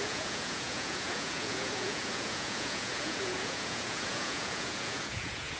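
Mountain waterfall pouring down a steep rock face, a steady, even rush of falling water.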